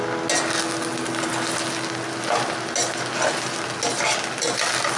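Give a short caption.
A metal spoon stirring and fluffing cooked rice in a stainless steel pot: soft scraping, with scattered knocks of the spoon against the pot's side, over a steady faint hiss.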